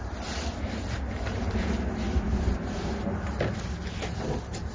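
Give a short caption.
Paint roller on an extension pole rolling wet stain across wooden deck boards: a rough rubbing swish.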